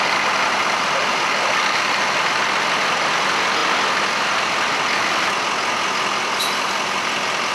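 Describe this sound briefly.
Steady drone of running engines.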